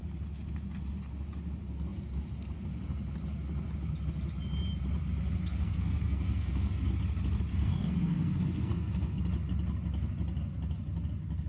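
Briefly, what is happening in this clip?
Classic cars' engines driving slowly past.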